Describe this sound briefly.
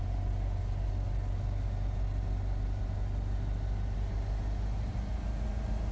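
Vehicle being driven, heard from inside the cabin: a steady low rumble of engine and road noise, with an engine tone that slowly rises and falls as the speed changes.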